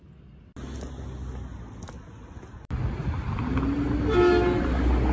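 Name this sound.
traffic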